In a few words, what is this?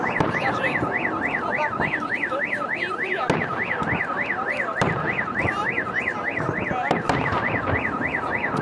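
fireworks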